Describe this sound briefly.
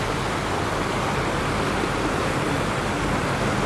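River tour boat under way: a steady rush of water and wind noise, with a low hum underneath.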